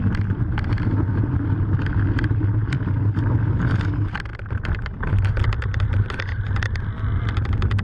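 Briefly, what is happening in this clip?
Mountain bike riding fast down a rough gravel track, heard from a camera mounted on the bike: a steady low rumble of tyres and wind buffeting the microphone, with constant rattles and clatters from stones and the bike over the bumps.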